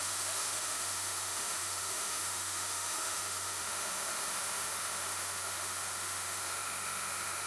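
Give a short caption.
Parkside PSKO 24 B2 oil-free 'silent' air compressor running steadily as it fills its 24-litre tank toward 8 bar.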